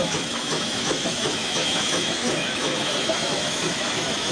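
Standing Denver & Rio Grande Western No. 340, a C-19 2-8-0 steam locomotive, hissing steam steadily, with people's voices faintly underneath.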